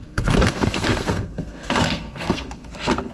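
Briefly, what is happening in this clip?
Kitchen handling sounds: dishes, utensils and cupboard doors clinking and knocking in irregular bursts.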